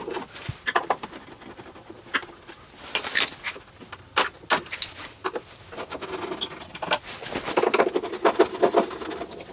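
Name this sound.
screwdriver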